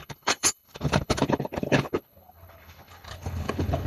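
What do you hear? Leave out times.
Steel tubing and suspension parts being handled and fitted on a steel frame: a string of irregular metal clanks, taps and scrapes.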